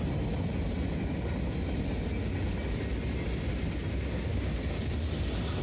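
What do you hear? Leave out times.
CSX mixed manifest freight train rolling past at close range.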